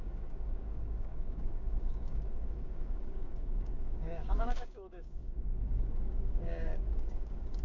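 Steady low rumble of a camper van's road and engine noise heard from inside the cab while driving, dipping briefly about four and a half seconds in. A voice makes short sounds about halfway through and again near the end.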